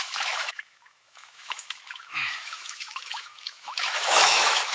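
Shallow river water sloshing and dripping as a wading angler lands a steelhead by hand, with louder sloshes about two seconds in and near the end.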